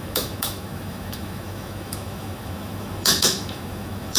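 Sharp clicks from the knobs and switches on Grass polygraph amplifier panels being worked by hand: two soon after the start, two more together a little after three seconds, and the loudest just before the end.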